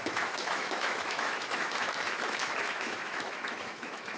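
Audience applauding at the end of a talk, a dense spread of many hands clapping that fades out near the end.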